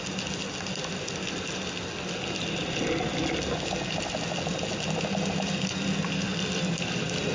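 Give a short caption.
Underwater sound picked up by a camera in a waterproof housing: a steady watery hiss with scattered faint clicks.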